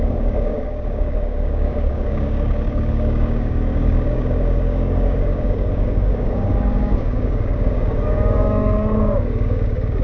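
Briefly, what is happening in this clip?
Steady rumble of the BMW R 1250 GS's boxer-twin engine and wind on the rider's microphone.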